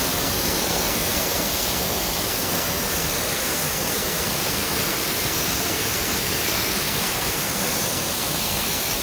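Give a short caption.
Steady rushing of Ryūzu Falls, a cascading waterfall, running on without a break.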